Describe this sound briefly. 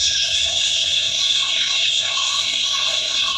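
Tractor-driven wheat thresher running steadily while straw is fed in: a continuous high rushing, rattling noise from the threshing drum and blower, with a steady whine and a low rumble from the Al Ghazi tractor powering it through its PTO shaft.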